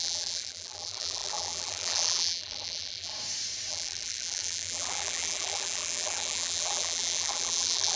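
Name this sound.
TIG welding arc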